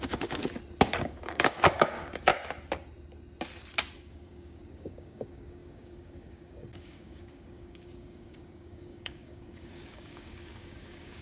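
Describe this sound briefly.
Fish fillets shaken in a plastic container of cornmeal fish breading, a run of rattles and knocks.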